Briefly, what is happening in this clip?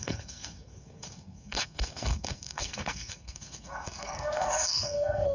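Scattered sharp clicks and knocks of a stick tapping and scraping on concrete as a cat plays with it.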